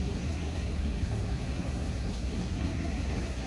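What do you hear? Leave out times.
Freight train's tank cars and covered hoppers rolling past, a loud, steady rumble of steel wheels on the rails.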